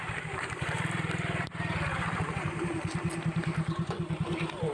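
A motorcycle engine idling close by, a rapid, even putter throughout, with one sharp click just under two seconds in.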